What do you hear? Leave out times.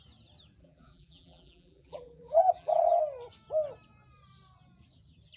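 Spotted dove cooing.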